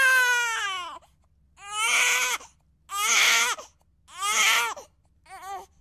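A child crying: one long wailing cry that falls in pitch, then four shorter sobbing cries at roughly even spacing, the last one softer.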